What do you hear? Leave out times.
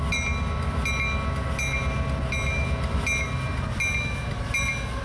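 Diesel freight locomotives working a train, a heavy low engine rumble with a whine that slowly rises and falls in pitch.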